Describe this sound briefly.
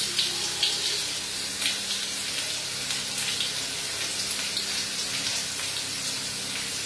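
Steady low appliance hum with a faint hiss, over faint taps and rustles of hands tying butcher's string around a rolled roast on a wooden board.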